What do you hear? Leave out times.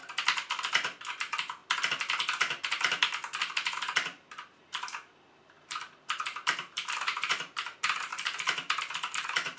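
Steady fast typing on a Unicomp UltraClassic buckling-spring keyboard: a dense clatter of key clicks broken by a few brief pauses.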